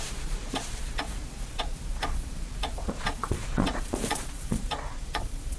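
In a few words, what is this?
clock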